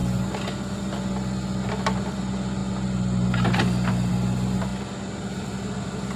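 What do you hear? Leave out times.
Case backhoe loader's diesel engine running under working load.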